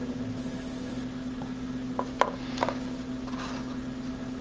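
Steady low electrical hum with a few faint, light clicks and taps from handling wires and the soldering iron on a small circuit board, mostly about two to three seconds in.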